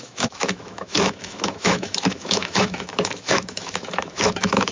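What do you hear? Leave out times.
Hands squeezing, poking and stretching slime, heard as sticky crackling and clicking.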